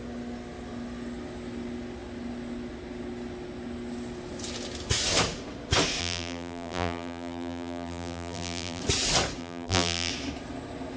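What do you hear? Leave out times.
Automatic packaging line running: a steady machine hum with scattered knocks and clacks as boxes move along the conveyor.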